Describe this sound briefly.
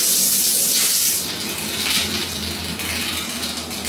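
Water from a hose splashing onto a wet rug, a steady rush of water.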